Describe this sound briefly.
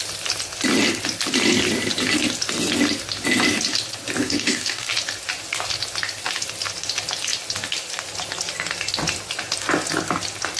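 Oil sizzling in a steel wok as ground spice paste goes into the hot oil with lemongrass and leaves. Utensils scrape and clatter against the pan in several short spells.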